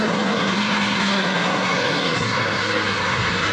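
Off-road race truck engine held at high revs, its pitch easing slightly down as it slowly fades. A deeper engine note comes in near the end.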